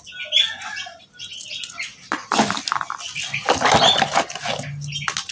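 Handling noise from a small metal mini tripod: clicks, rattles and rustling as its folded legs are opened out and it is stood on a table, with a busier run of clicks about halfway through.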